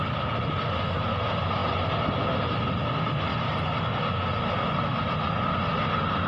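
A geothermal drilling well venting a thick plume of steam and gas in an uncontrolled leak, heard from about 800 m away. It makes a steady rushing noise with a constant high whistle above it.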